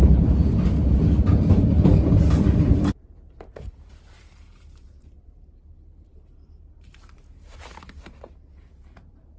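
Loud low rumble of a moving public-transport vehicle heard from inside its cabin, cutting off abruptly about three seconds in. After that it is much quieter, with a few faint crunches of footsteps in snow.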